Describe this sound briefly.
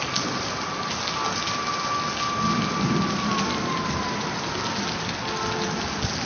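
Steady rain falling on surfaces during a thunderstorm.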